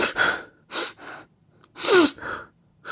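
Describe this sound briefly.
A person crying hard.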